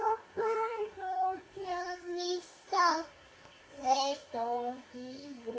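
A young child singing a slow tune in a high voice, about ten held notes with short breaks between them and a pause about halfway through, the notes lower toward the end.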